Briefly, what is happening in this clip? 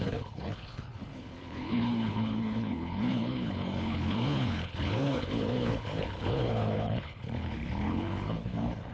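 Enduro dirt bike engine revving hard and repeatedly on a steep muddy climb.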